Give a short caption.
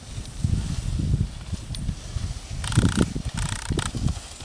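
Wind buffeting the microphone in uneven low gusts.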